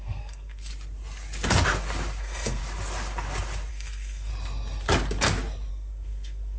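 Groceries being unpacked onto a kitchen counter: a sharp knock as an item is put down, packaging rustling, then two quick knocks near the end.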